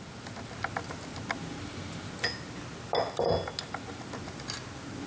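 Metal synchronizer ring pieces from a T56 manual gearbox clinking against each other and the gear as they are handled: a few light clicks, then two sharper clinks about three seconds in.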